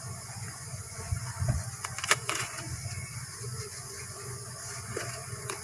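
A swarm of stingless bees (kelenceng, Trigona) buzzing around an opened wooden hive box: a low steady hum, with a steady high hiss above it. A single sharp knock comes about two and a half seconds in.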